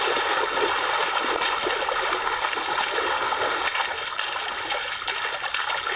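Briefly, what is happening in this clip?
Water swishing and splashing around an elephant's legs as it wades through a shallow river.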